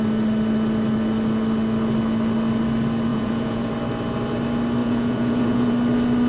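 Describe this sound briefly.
Onboard sound of a Brabham BT21 historic Formula 3 car's one-litre racing engine at high revs, its note climbing steadily.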